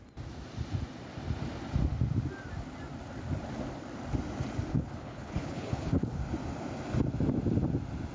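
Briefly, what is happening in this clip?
Sea waves breaking and washing in around shoreline rocks, with wind buffeting the microphone in gusts.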